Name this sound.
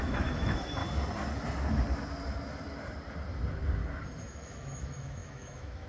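tram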